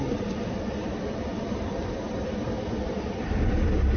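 Steady hiss of a pickup truck's climate-control fan blowing inside the cab, with the engine idling underneath. A low rumble swells near the end.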